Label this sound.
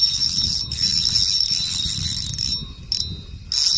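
fishing reel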